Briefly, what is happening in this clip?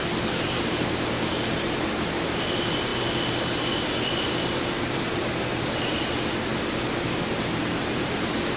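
Steady electric hum under an even hiss from the Kent KGS618 surface grinder, running under power.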